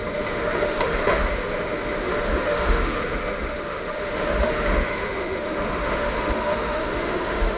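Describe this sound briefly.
Electric hand mixer running steadily, its beaters working a thick dough in a stainless steel bowl. Sharp clicks and knocks come as the beaters strike the bowl.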